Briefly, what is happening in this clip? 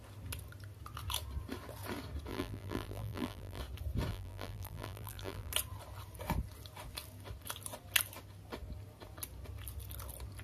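A person biting and chewing a crunchy Oreo chocolate sandwich cookie close to the microphone, with sharp crunches scattered through, over a steady low hum.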